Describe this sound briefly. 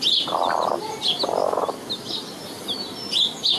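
Hen and chick dust-bathing in loose soil.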